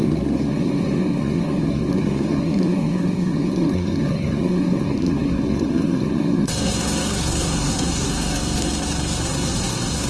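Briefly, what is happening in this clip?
Small engine running steadily at a constant pitch, driving the portable pump that empties the flooded hull of a raised steel fishing boat.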